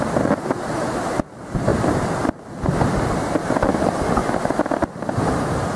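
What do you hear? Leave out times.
Fireworks display: repeated booms over a continuous dull rumble, muffled, with no high end.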